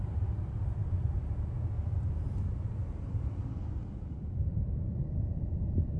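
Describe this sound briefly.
Road noise inside a moving car's cabin: a steady low rumble of tyres and engine.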